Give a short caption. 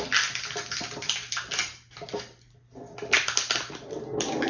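Fingers and nails picking at the seal over the neck of a whiskey bottle: scattered sharp clicks and scratches, with longer stretches of crinkling and tearing as the seal is worked off.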